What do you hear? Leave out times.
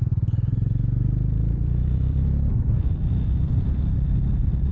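Bajaj Dominar 400 motorcycle engine running while riding a winding mountain road, heard from the rider's seat with wind rumble.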